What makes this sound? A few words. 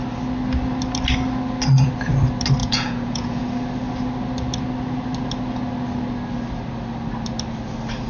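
computer mouse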